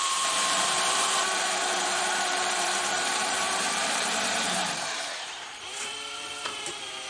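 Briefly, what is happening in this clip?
A steel shaft is hammered into a cast flywheel hub.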